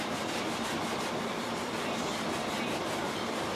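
A thinner-soaked rag rubbed briskly over an elk antler: a steady scrubbing made of quick back-and-forth strokes. The rubbing thins out and lightens the color on the antler.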